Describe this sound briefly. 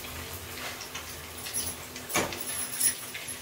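Kakara pitha deep-frying in hot oil in a steel kadai.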